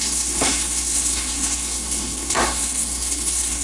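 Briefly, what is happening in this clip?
Slices of beef tongue sizzling as they pan-fry in butter in a skillet.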